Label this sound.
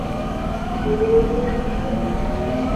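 subway train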